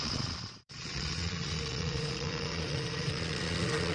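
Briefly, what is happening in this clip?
Snowmobile engine running with a steady hiss.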